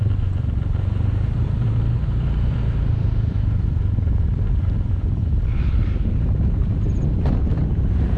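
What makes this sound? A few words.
scooter engine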